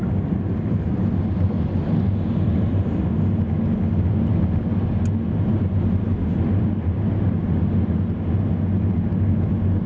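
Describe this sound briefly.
Steady low drone of tyres and engine heard from inside a car cruising at highway speed.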